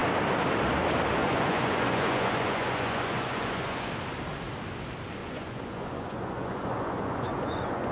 Puerto Lopez, Équateur - Oceano Pacifico